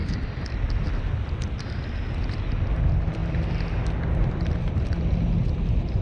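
Car driving on a snowy street: a steady low rumble of road and engine, with wind noise on the microphone and scattered faint clicks. The rumble grows a little heavier about two and a half seconds in.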